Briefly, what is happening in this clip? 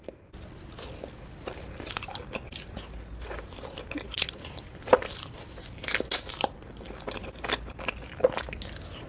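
Close-miked eating: a person biting into and chewing soft, sugar-dusted filled doughnuts, with many short, sharp mouth clicks and smacks.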